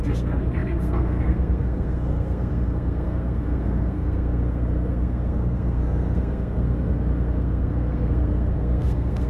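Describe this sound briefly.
Inside a lorry cab on the move: a steady low drone of the diesel engine and road noise, with a constant hum.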